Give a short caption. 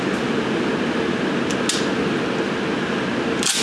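Indoor shooting range noise: a steady ventilation drone with a handful of sharp gunshot reports ringing out at intervals.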